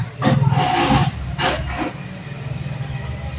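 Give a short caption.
Caged budgerigars chirping faintly.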